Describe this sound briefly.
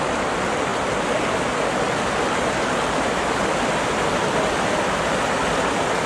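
Steady rushing of the flooded Guadiana river, brown floodwater pouring past rocks and through bushes, with no let-up.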